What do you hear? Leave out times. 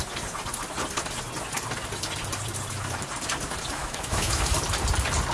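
Steady rain falling, with many small drops ticking on nearby surfaces.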